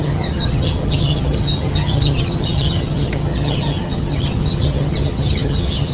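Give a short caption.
Small birds chirping: many short, high chirps scattered all through, over a steady low background rumble.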